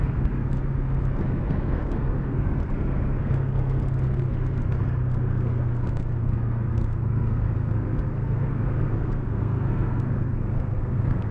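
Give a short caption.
Yamaha MT-03 motorcycle engine running at a steady cruise, heard from the rider's seat with wind noise.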